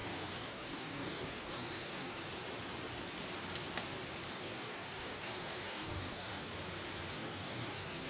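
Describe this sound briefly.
Steady, high-pitched insect trill of crickets in the woods.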